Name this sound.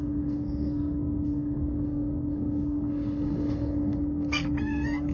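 kitten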